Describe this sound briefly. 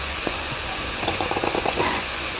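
Shredded chicken and grated carrot sizzling gently in a frying pan, a steady soft hiss.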